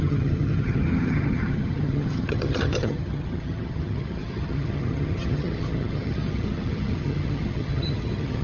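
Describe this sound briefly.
Gas pump dispensing fuel into a car with a steady hum.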